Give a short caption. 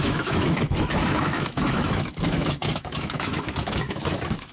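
Empty plastic bottles, aluminium cans and glass bottles clattering and crinkling against each other as a gloved hand rummages through a plastic recycling bin, a dense run of knocks and clinks.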